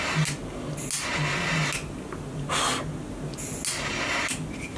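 Torch lighter held to the end of a paracord strand to melt it: a handful of sharp clicks, with the flame hissing faintly in short spells.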